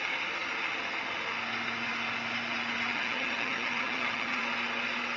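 Holmer Terra Variant 600 self-propelled slurry applicator running as it drives across the field, heard from inside its cab as an even, steady hum. A steady low tone comes in about one and a half seconds in and holds.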